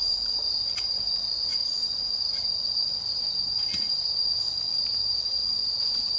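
Insects in the forest droning with one steady, unbroken high-pitched buzz, and a few faint clicks on top.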